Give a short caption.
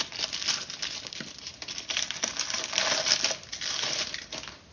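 Clear plastic bags of Lego Technic pieces crinkling as a hand moves them.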